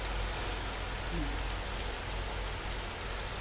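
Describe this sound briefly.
Pasta and masala sauce sizzling in a steel pot over a gas flame: a steady crackling hiss with fine ticks.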